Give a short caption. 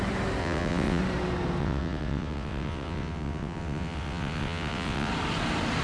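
A line of large diesel farm tractors, New Holland and John Deere, driving past one after another with their engines running. The sound swells as each tractor passes and dies away as the next one approaches.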